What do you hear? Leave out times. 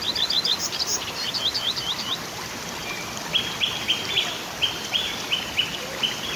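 Steady rush of a waterfall with songbirds calling over it: scattered chirps, quick trills, and a short buzzy note that recurs several times.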